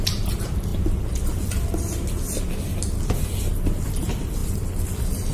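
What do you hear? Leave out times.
Close-up eating sounds: fingers squishing rice and pork curry on a plate, with scattered small wet smacks and chewing, over a steady low hum.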